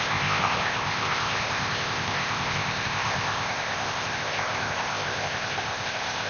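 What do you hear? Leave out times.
Shallow rocky river running over stones and through small riffles, a steady rush of water.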